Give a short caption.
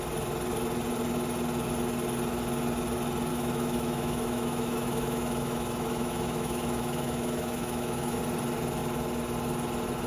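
Film projector running steadily: a constant mechanical whir and hum made of several steady tones, unchanging throughout.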